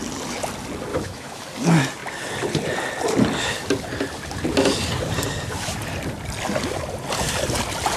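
Choppy water slapping and splashing against the hull of a small open fishing boat, with wind on the microphone. Near the end a hooked dogfish splashes at the surface as it is drawn to the boat's side.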